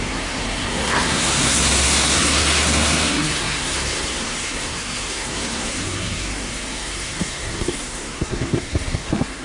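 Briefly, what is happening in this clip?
Road traffic passing on a city street: vehicles swell up and fade away.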